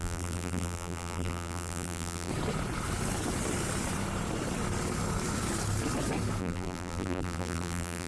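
1974 Triumph Trophy's 500cc parallel-twin engine running steadily while the motorcycle is ridden, with wind rushing over the microphone.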